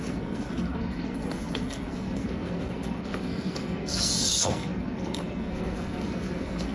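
Close-up eating sounds of hand-eaten rice: small wet clicks and smacks of chewing and of fingers squishing rice on steel plates. About four and a half seconds in, a short hissing sound swells and ends in a sharp click.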